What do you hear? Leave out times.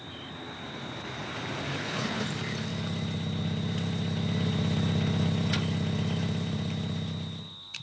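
A car engine running as the car drives up.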